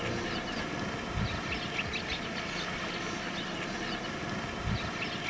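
Evening bush ambience: scattered short bird chirps over a faint, steady insect drone, with two soft low thumps, one about one and a half seconds in and one near the end.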